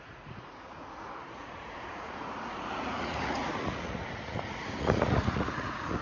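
A vehicle passing close by, its tyre and engine noise swelling to a peak about three to four seconds in. A quick cluster of knocks and clatter follows about five seconds in.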